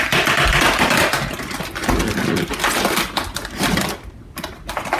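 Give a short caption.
Cardboard and thin plastic toy packaging crinkling and rustling as it is handled and pulled at, with scattered clicks and taps.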